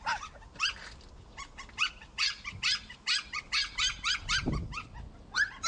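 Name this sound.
puppy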